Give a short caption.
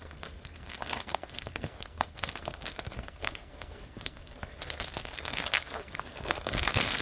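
Close-miked eating: French fries and a Burger King burger being bitten and chewed, with many small crunching clicks.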